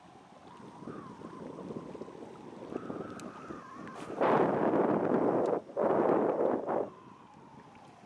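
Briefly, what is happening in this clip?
Wind buffeting the microphone.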